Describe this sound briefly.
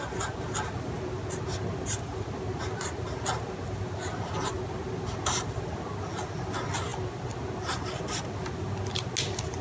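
Felt-tip marker on a paper worksheet: a run of faint, short scratching strokes as numerals are written, over a steady low hum.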